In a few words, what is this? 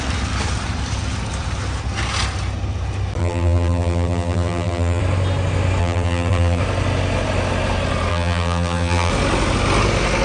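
tractor engine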